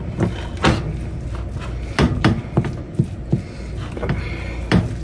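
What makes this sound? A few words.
seasoning shaker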